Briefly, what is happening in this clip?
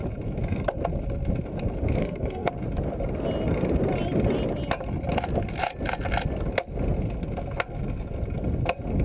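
Trail-a-bike rolling along, heard from a camera on its handlebars: a steady low rush of wind and road noise with frequent rattles and knocks from the bike.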